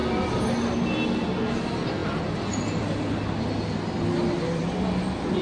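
City street traffic: the steady hum of passing road vehicles, heard from the sidewalk.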